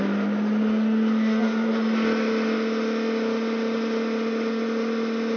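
Electric mixer grinder (mixie) motor running at full speed, grinding a dry roasted mix into powder. It spins up just at the start, then holds a loud, steady hum at one pitch.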